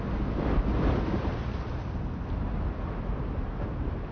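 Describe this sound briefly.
Wind buffeting the microphone over the wash of sea on the shore.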